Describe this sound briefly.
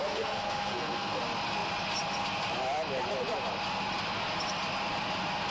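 Samosa and dumpling forming machine running steadily as a dough sheet feeds through its rollers: a constant mechanical hum with a steady higher tone held throughout. Faint voices are heard briefly in the background.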